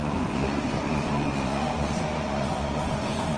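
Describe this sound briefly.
Interior of a C151 metro train with permanent-magnet synchronous traction motors running at speed on elevated track.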